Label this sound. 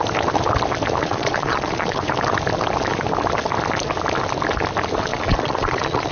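boiling curry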